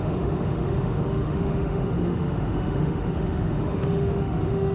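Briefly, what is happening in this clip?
Cabin noise of an Airbus A320-214 descending.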